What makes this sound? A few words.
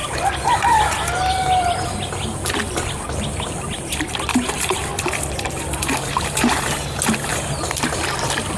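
birds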